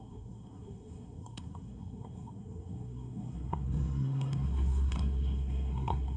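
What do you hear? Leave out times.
A small metal spoon stirring thick lemon icing in a glass jar, clinking and scraping against the glass at irregular intervals.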